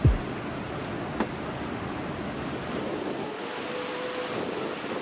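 Steady rushing of a rain-swollen waterfall. Just after the start a loud low tone slides quickly downward, and a sharp click comes at about a second and a half.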